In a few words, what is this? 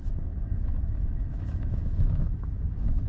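ore crusher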